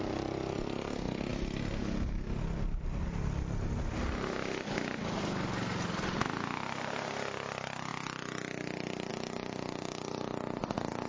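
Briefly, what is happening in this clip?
Small four-stroke go-kart engine revving hard as the kart drives on dirt, its pitch falling and climbing back again a couple of times as the throttle is lifted and reapplied.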